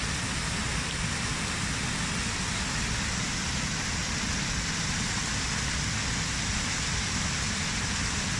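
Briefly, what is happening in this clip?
Water spilling over the steps of a concrete cascade fountain into a pool: a steady rushing splash.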